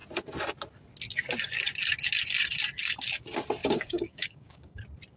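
Rapid back-and-forth scrubbing of a small metal Yanmar TF160 engine part being washed with water in a plastic tray, a dense rasping that fades out about four seconds in.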